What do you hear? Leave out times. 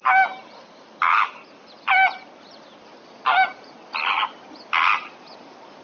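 A small bird's high chirps, twitters and long steady trills.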